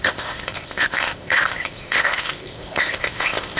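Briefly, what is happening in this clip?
Metal hand trowel digging into stony, gravelly soil, with rapid, irregular clinks and scrapes as the blade strikes rocks and drags through loose gravel.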